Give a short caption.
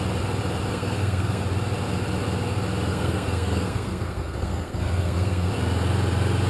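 Honda CBX250 Twister's single-cylinder engine running on choke just after a cold start.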